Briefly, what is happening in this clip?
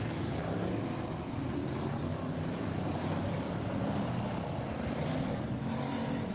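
Several stock-class race cars' engines running hard at once on a dirt figure-8 track, a loud, steady blend of engine noise.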